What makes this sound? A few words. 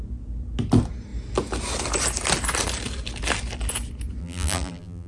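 plastic bag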